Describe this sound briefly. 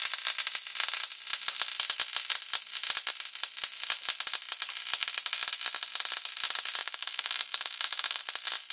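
High-voltage arc from an oil-filled ignition coil, driven through a 4.7 µF current-limiting capacitor, crackling and hissing continuously across the spark gap.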